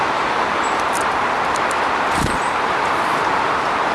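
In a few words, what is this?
background noise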